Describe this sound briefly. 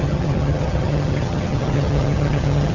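A large party fishing boat's engines run at a steady low drone as it cruises, with water wash and wind noise on the microphone.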